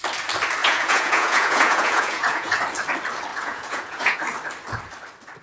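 Audience applauding: many hands clapping at once, which fades away near the end.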